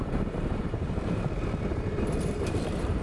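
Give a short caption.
Honda scooter being ridden along a road.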